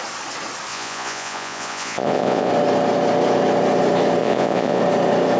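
Metallographic polishing machine's motor running with a steady, even hum, starting suddenly a little over one and a half seconds in. Before it, only a faint hiss.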